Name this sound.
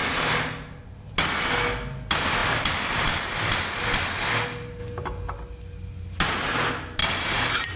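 grinder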